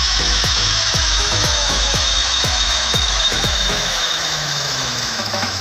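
Zipline trolley pulleys running along the steel cable: a loud, steady whirring hiss whose pitch falls slowly as the rider slows near the landing, with low wind rumble on the microphone that fades about four seconds in.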